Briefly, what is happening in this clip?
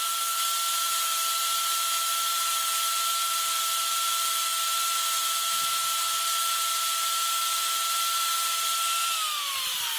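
Arbortech Mini Pro power-carving tool's motor running at a steady high-pitched whine with a hissy edge.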